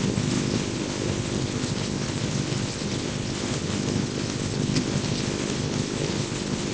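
Steady low electrical hum with many evenly spaced overtones, over a constant hiss, unchanging throughout.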